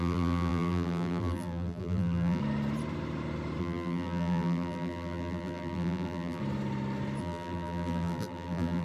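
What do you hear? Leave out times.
Tractor's diesel engine heard from inside the cab.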